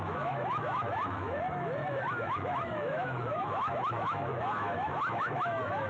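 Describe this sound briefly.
Stacked horn loudspeakers of rival sound sets blaring at full volume, playing many siren-like sweeps at once, with tones rising and falling over one another above a low pulsing throb.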